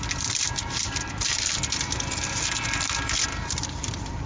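Foil trading-card pack wrapper crinkling and tearing as it is opened by hand, over a low steady rumble.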